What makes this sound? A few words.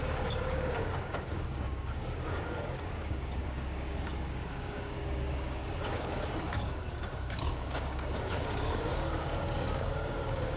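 tractor engine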